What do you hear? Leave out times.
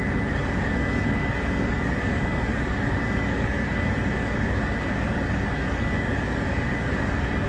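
Crane engine running steadily under load during a lift, heard from inside the crane cab, with a steady high whine over the engine noise.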